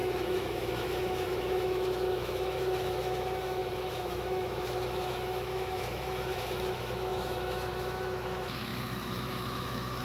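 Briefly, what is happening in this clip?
Belarus 511.1 tractor's diesel engine running steadily while pulling a disc harrow through the field.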